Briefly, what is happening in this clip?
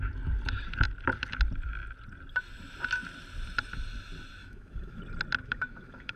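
Underwater sound of a scuba diver breathing through a regulator.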